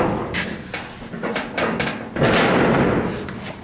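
Steel tailgate of a 1970 International Harvester pickup being swung and slammed shut, with several metal clanks and rattles. The loudest bang comes about two and a half seconds in and rings on briefly.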